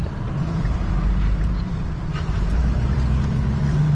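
Motorhome engine and road noise heard from inside the cab while driving, a steady low rumble that grows louder about half a second in as the vehicle pulls ahead.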